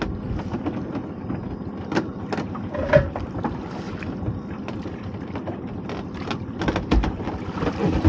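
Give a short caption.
A crab pot being hauled up by hand over the side of a small boat: scattered knocks and clicks of the rope and the wooden-framed pot against the hull.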